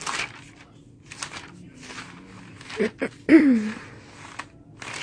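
Thin Bible pages being flipped, a run of short paper rustles as the pages turn one after another. About three seconds in, a brief murmur from a woman's voice, falling in pitch, is the loudest sound.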